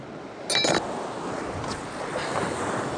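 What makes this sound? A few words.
sea waves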